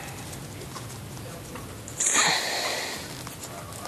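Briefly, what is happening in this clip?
Young Maltese puppies whimpering.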